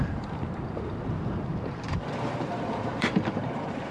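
Sailboat's engine running in reverse against the set anchor, its low rumble dropping away about halfway through as it is taken out of gear. A single sharp click follows about a second later.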